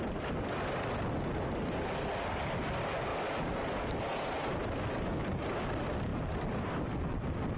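Steady loud wind buffeting on the microphone of a moving go-kart, mixed with the kart's running noise as it laps the track.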